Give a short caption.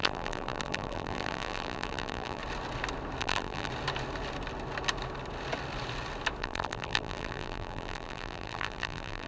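Inside the cabin of an Isuzu MU-X driving in rain: steady engine and wet-road tyre noise, with many scattered sharp ticks of raindrops hitting the windscreen.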